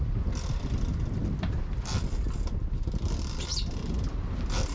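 Steady low rumble of the boat's engines under way, with wind on the microphone and repeated hissing surges of spray from the churning wash at the stern.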